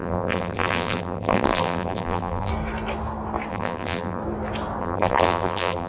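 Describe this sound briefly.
Sneakers scuffing and shuffling on concrete during boxing footwork, with irregular short slaps and scuffs as the boxers move and throw punches in gloves.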